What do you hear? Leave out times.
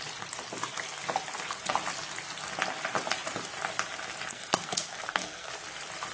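Cauliflower florets deep-frying in hot oil.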